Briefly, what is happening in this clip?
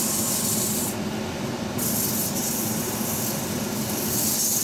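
Small wood lathe running, with abrasive rubbing against a spinning turned wooden cylinder as it is sanded, over a steady motor hum.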